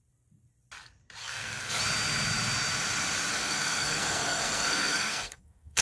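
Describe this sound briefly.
A DeWalt cordless drill-driver working screws into a wooden board.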